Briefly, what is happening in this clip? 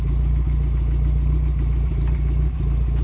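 Nissan A14 four-cylinder engine idling steadily.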